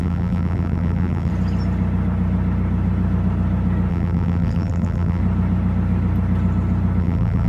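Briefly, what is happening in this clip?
Narrowboat diesel engine running steadily at low revs: a constant low hum.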